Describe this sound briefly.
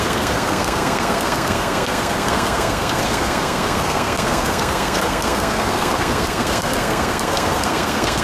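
Steady rain: an even hiss of falling rain with scattered sharp drop ticks.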